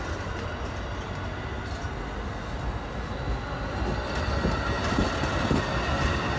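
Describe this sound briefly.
Amtrak Pacific Surfliner bilevel passenger train rolling out past the platform, a steady rumble of wheels on rail.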